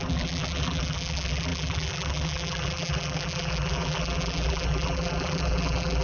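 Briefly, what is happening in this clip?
Walk-behind mini combine harvester running steadily as it cuts wheat, its small engine giving a constant low note under a broad mechanical hiss.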